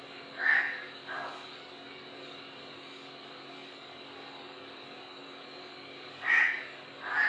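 Crow cawing: two short caws about half a second in, the second fainter, and two more near the end, over a steady background hum.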